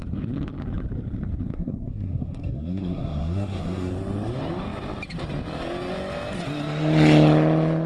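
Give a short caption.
Rally cars at full throttle on a gravel stage, their engines revving up and dropping through quick gear changes as each car passes, with gravel and tyre noise underneath.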